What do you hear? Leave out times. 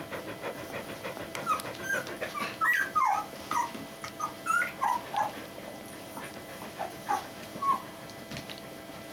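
Two-week-old Border Collie puppies whimpering: short, high squeaks that fall in pitch, coming in several scattered bouts.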